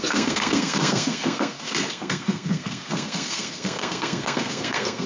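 Italian greyhound's claws clicking and pattering on a hardwood floor in many irregular light taps as it moves about.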